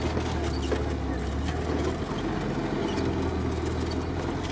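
Off-road 4x4's engine running under way, heard inside its cab as a steady low drone, with scattered light clicks and rattles.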